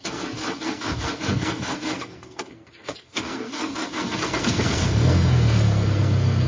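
Hyundai Accent's diesel engine being started: the starter cranks for about three seconds before the engine catches. It then settles into a steady idle.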